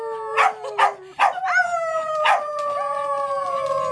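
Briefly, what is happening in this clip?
A woman and a white Chihuahua puppy howling together.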